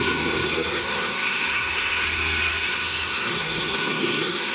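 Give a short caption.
Corded electric orbital car polisher running with a foam pad on painted car-body panel, working an all-in-one polish in light passes.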